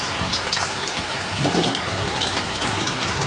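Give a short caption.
Chicken pieces coated in flour and cornflour deep-frying in hot oil over low-to-medium heat: a steady bubbling sizzle with many small crackles and pops.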